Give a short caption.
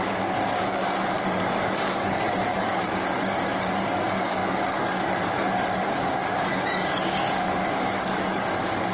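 Radio-controlled model road rollers and construction machines running: a steady, even engine drone that holds without change.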